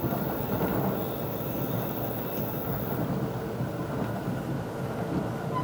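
Joban Line commuter train running at speed, heard from inside the carriage: a steady rumble of wheels on rail with a faint steady hum underneath.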